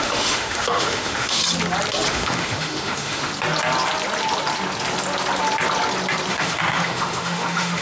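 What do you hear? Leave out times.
Food sizzling as it cooks in hot oil or a pan, a steady hiss, with sharp clinks and knocks of metal cooking utensils scattered through.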